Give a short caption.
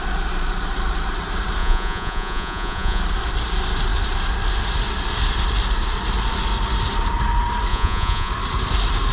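Go-kart engine running under load as the kart races through corners.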